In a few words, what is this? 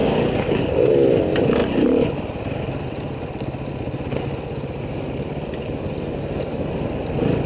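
dirt bike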